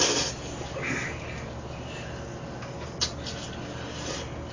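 Jjajangmyeon noodles slurped into the mouth at the start, then quieter chewing and eating noises, with one sharp click a little past three seconds in.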